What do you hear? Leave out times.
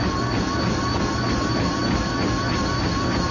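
Treadmill running at about 8.5 mph.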